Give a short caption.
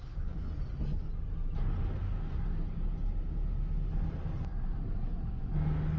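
Engine and road noise of a GAZelle Next van heard inside its cab while driving, a steady low hum.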